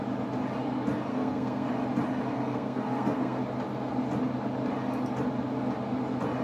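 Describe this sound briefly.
HP 7550A pen plotter running a demo plot: a steady whirring hum from its drive motors as the pen carriage and paper move, with faint scattered ticks.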